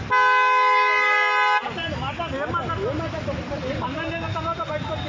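A vehicle horn sounds once, a loud steady blast held for about a second and a half, starting just under half a second in, amid people talking.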